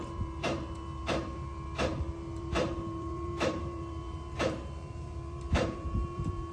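Dump trailer's electric-hydraulic pump running with a steady whine as the bed lifts under a load of hardwood logs. Sharp clicks cut across it, about twice a second at first and slowing to around one a second.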